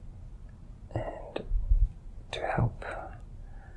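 A man under hypnosis speaking in a soft, breathy whisper, two short broken phrases, with a low thump about two seconds in.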